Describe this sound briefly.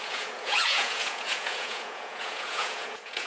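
Plastic packaging being handled and unwrapped by hand: rustling and crinkling plastic wrap and courier mailers.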